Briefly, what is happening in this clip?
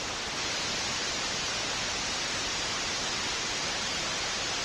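Loud, steady static hiss that cuts in abruptly and drowns everything else, with no voice heard through it: the webcam's audio has broken down into noise.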